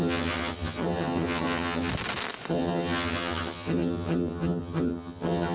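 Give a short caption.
Absolute Fireworks 'Twister' firework cake firing shot after shot: a rapid, near-continuous string of launches and bursts with no real pause.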